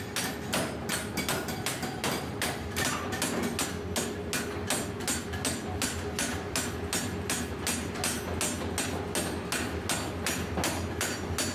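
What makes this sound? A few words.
power hammer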